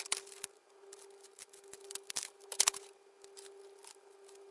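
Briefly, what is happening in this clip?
Scissors snipping through a thin clear vacuum-formed plastic slot car body shell: a string of quiet, crisp cuts.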